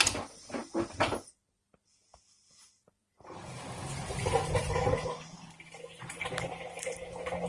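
LG FV309N front-loading washing machine in its wash cycle: water and clothes sloshing in the tumbling drum. It goes quiet for about two seconds, then the drum turns again with sloshing and a steady low motor hum.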